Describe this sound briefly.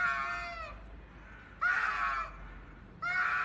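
Domestic cats in a face-off yowling at each other.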